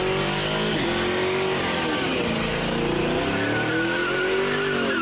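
Chevrolet Camaro convertible doing a burnout: the engine revs up and down several times at high revs while the spinning rear tyres squeal, the squeal wavering at the start and again over the last two seconds.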